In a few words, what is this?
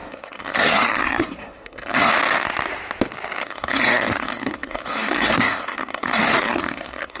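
firework cake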